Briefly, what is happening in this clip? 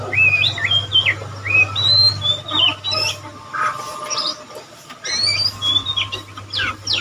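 Lesser green leafbird (cucak ijo mini) singing: quick phrases of short whistled notes that slide up and down, with brief pauses between phrases.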